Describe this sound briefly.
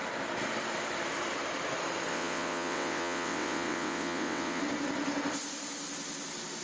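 Thomas Hill 138C diesel shunter's engine running as the locomotive moves along the track.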